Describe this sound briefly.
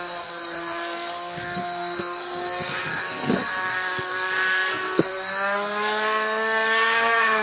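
Twist 60 3D radio-controlled aerobatic plane's engine and propeller running in flight, steady for stretches and rising and falling in pitch several times as it throttles through manoeuvres.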